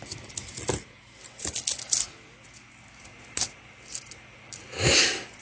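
Pennies clinking as they are handled and sorted by hand: a scattering of short, sharp metallic clicks. A brief soft rush of noise about five seconds in.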